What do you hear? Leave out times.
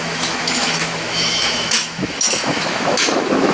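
Plastic Lego bricks clicking and rattling as pieces are picked from a loose pile and pressed together by hand.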